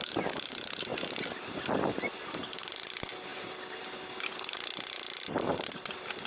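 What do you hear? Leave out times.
Steel wire hand brush scrubbing a welded joint on steel square tubing, cleaning the fresh weld, in a series of short scraping strokes with gaps between them, with a few sharp metal clicks.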